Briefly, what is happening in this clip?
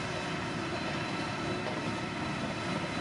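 Motor grader's diesel engine running steadily under load, with several steady whining tones over a dense rumble.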